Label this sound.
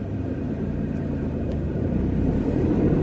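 car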